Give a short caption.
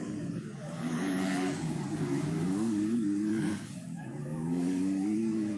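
Motocross bike engines revving loudly, the pitch climbing and falling again several times in quick succession.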